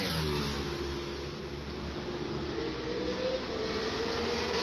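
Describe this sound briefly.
Racing motorcycle engines at high revs.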